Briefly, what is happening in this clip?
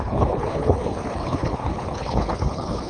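Wind buffeting a phone's microphone as it is carried down a ski slope at speed: a loud, steady rushing rumble that swells and eases.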